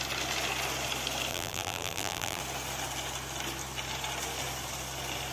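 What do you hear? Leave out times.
Concrete mixer truck's diesel engine running steadily with a low, even hum and rough rattle, driving the turning drum as it discharges concrete down the chute.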